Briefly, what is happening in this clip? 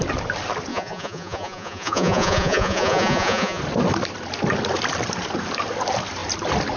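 Seawater slapping and splashing against the hull of a drifting fishing boat, coming in irregular surges.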